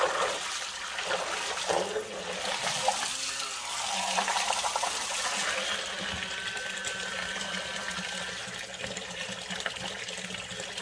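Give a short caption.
Small DC motor driving a homemade PVC-pipe water-jet thruster held in a basin of water: gushing, splashing water over a steady motor hum.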